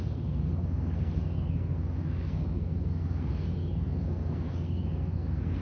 near Allrath, Germany - Windgenrator, sound on metal door into the tower
Wind generators are a green face of energy production in this area otherwise dominated by huge opencast brown coal mines and associated power stations. All are owned by the company RWE AG, one of the big five European energy companies. Each wind generator has different sound.